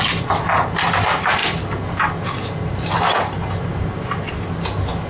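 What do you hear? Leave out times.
Papers and small items being handled on a meeting table.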